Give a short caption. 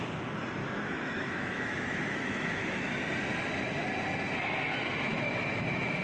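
Moscow Metro train pulling out of the station beside the platform, rumbling and clattering as it picks up speed.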